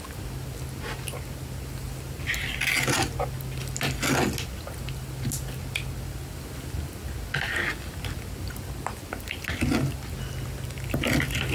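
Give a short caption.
Clear glitter slime stirred and scooped with a spoon in a glass dish: irregular sticky, wet squishing sounds with a few sharp clicks.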